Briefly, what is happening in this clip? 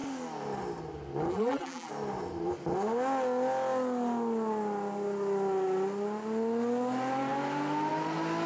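Classic Nissan Skyline Hakosuka (C10) straight-six engines accelerating and revving.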